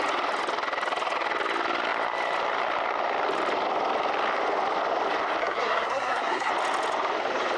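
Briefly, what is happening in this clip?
Mi-24/35 Hind attack helicopter flying a low display pass: its turbines and rotor make a loud, steady noise with a thin high whine running through it. The sound dips briefly.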